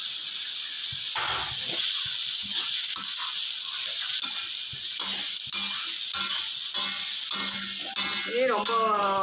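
Tofu and garlic chives sizzling in a hot metal wok while a metal spatula stirs and scrapes through them, with repeated clicks and scrapes of the spatula on the pan over the steady sizzle.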